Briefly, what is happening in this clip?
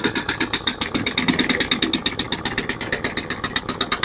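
Pneumatic impact wrench rattling rapidly as it runs down the clutch centre nut.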